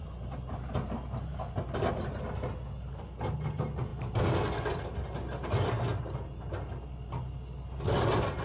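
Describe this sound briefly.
Excavator's diesel engine running at a demolition, a steady low hum.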